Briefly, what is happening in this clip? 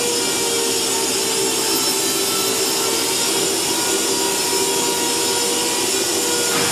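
Robotic paint-spraying booth running.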